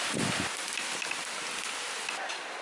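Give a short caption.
Small wood fire crackling under a cooking pot: irregular sharp snaps and ticks over a steady hiss.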